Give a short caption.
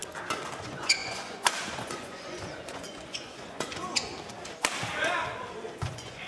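Badminton rally.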